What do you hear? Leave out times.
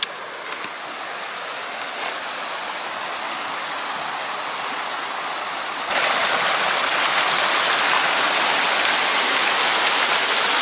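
Creek water rushing over rocks: a steady hiss that grows gradually louder.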